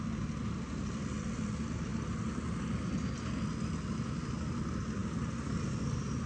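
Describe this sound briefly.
Farm tractor's diesel engine under heavy load, pulling a weight-transfer sled down a tractor-pull track, running steady and loud. A faint high whine rises slowly through most of it.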